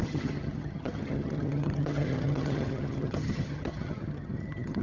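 Aerial firework shells bursting in a display: about six sharp bangs, half a second to a second apart, over a low rumble.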